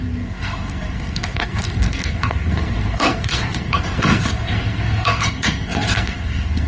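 Knife blade cutting and prying at a clear plastic packaging box, giving scattered sharp plastic clicks and snaps, the loudest about one and a half seconds in.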